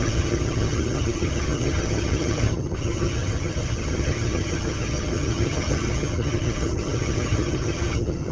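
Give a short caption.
Top-loading washing machine running, heard from inside its drum.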